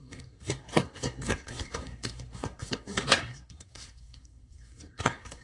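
Handmade paper tarot cards being shuffled and handled, a string of irregular flicks and taps, with a short lull about three and a half seconds in.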